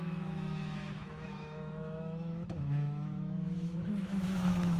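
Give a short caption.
Turbocharged 2-litre BTCC touring car engines running hard through a bend, the engine note dropping and climbing again with lift-off and gear changes. Several sharp cracks and bangs from the anti-lag system are heard along the way.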